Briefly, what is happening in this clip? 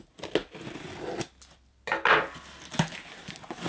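Cardboard shipping box being opened: packing tape slit and torn, the flaps folded back, and the contents rustled and shifted, in scattered scrapes, rips and knocks.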